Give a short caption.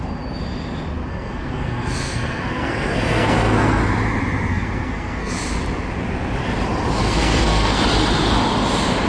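Road traffic passing, several vehicles going by one after another, each a rise and fall of tyre and engine noise.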